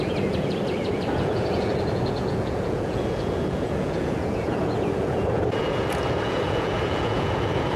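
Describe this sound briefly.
Jet airliner engines running steadily.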